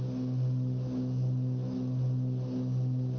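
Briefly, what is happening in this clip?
A propeller aircraft's engines and propellers running at high power, heard inside the cabin during the takeoff and climb. It is a loud, steady drone with a fast, even throb.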